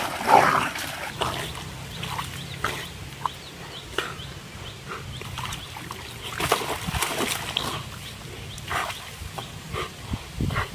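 Two dogs fighting: short snarls and scuffling, loudest in the first second, then sparser bursts in short clusters.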